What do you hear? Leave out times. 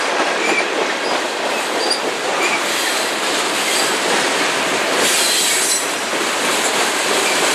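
Freight cars of a passing train, tank cars and covered hoppers, rolling by close at hand: a steady rumble and clatter of steel wheels over the rails.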